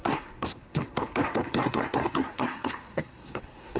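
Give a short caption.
Cleaver chopping spit-roasted chicken meat on a wooden cutting board.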